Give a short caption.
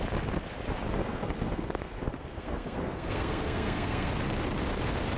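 Helicopter hovering close overhead: loud, steady rotor and engine noise mixed with rotor downwash buffeting the microphone. The sound shifts abruptly a few times.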